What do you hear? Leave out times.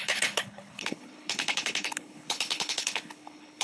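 Steel chisel chopping into a softwood timber, with quick volleys of sharp taps.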